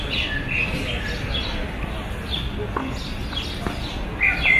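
Small songbirds chirping in short, repeated high calls, with a louder run of chirps near the end.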